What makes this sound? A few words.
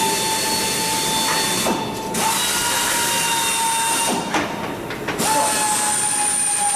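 power drill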